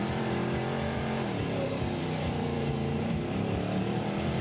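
Ford Crown Victoria's V8 held at high revs in a burnout, its rear tyre spinning on the pavement. The revs sag about one and a half seconds in and climb back up a second later.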